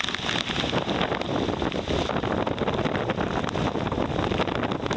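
Typhoon-force wind gusting hard against the microphone: a loud, continuous rush with many small crackles of buffeting.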